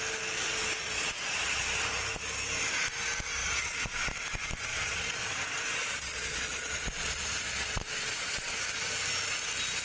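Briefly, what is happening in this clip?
CO2 MIG welding arc: a steady crackling hiss dotted with sharp spatter pops.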